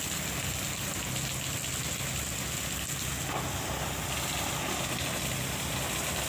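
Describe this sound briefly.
Water spraying from a garden hose onto plants and soil: a steady hiss.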